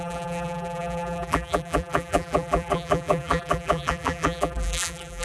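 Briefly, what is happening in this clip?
Kitchen knife chopping vegetables on a wooden cutting board. Irregular chops come first.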